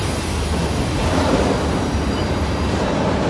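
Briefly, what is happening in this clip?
Freight train's loaded auto rack cars rolling past close by, wheels and trucks rumbling steadily on the rails.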